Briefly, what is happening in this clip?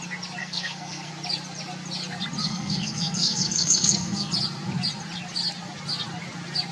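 Background birds chirping: many short, high chirps in quick runs, over a steady low hum.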